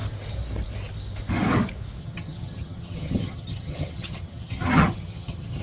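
Hands pressing down and rustling gritty potting mix with perlite to firm the soil around a repotted succulent's roots: faint scraping rustles, with two louder brief scrapes about one and a half and five seconds in.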